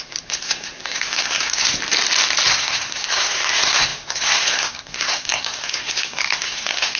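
Small clear plastic bags of square diamond-painting drills crinkling and crackling as a long strip of them is unrolled and handled.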